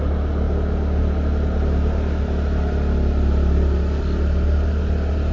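Motorcycle engine running steadily at cruising speed while riding, as a constant low drone with wind and road noise over it.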